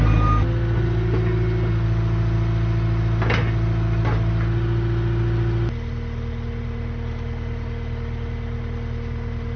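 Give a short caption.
Diesel engine of a Cat compact track loader idling.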